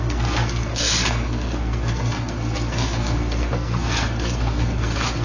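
Soft rustling and scraping from a fabric bat-wing cat costume being handled, with a brighter scrape about half a second in and another about four seconds in, over a steady low hum.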